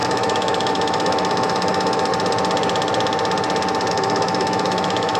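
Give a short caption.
Super 8 film projector running.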